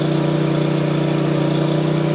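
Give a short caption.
Commercial lawn mower engine running steadily at speed.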